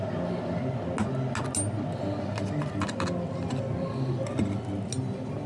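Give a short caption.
Metal knife and fork clinking and scraping against a stainless steel bowl while cutting up sausage.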